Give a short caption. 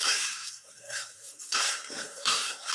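Metal slotted spatula stirring and scooping cornflakes around an aluminium wok: an irregular run of scrapes and knocks of metal on metal.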